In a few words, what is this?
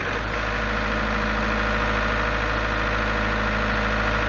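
diesel generator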